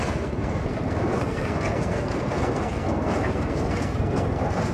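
Motorbike riding over a rough dirt road: engine noise and rattling over the bumps blend into a steady, dense roar.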